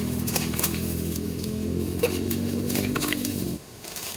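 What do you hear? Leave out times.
Water poured and trickling over bok choy leaves as they are rinsed.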